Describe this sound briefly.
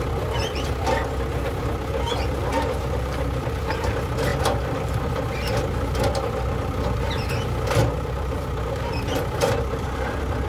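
Tractor engine running steadily while driving a PTO-powered yam mound-making implement, with scattered short clicks over the steady hum.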